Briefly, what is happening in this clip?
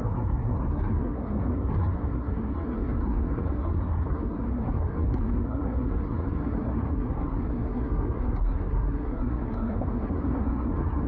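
Steady road noise inside a moving car's cabin at motorway speed: tyres and engine with a constant low hum.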